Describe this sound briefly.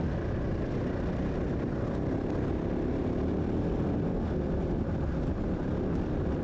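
Dirt bike engine running steadily, with a dense rushing noise mixed in.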